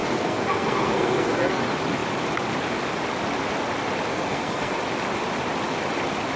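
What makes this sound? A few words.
ambient noise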